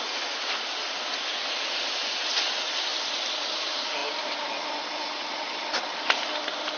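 Plastic panels of a shopping-cart shelter rattling in a steady buzz, shaken by bass from a car's 18-inch Ground Zero SPL subwoofer, with a few sharp clicks.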